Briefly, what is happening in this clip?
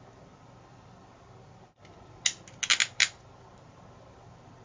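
Small hardware being fitted by hand: a metal nut and bolt clicking against a plastic star knob.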